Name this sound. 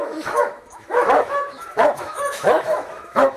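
dog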